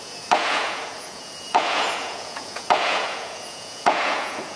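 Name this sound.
knocks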